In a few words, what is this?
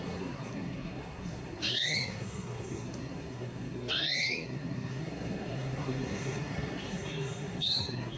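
canary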